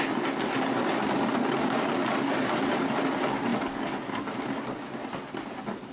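Lazy susan turntable spun by hand, its bearing rumbling steadily as it turns. The rumble fades away as it slows down over the last couple of seconds.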